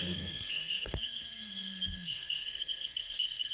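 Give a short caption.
Night-time insect chorus.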